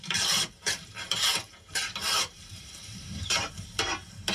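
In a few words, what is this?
stirring utensil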